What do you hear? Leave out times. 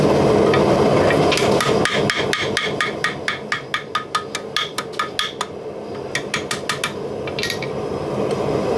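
Hammer strikes on red-hot steel over an anvil horn, shaping and truing the round eye of a forged bottle opener.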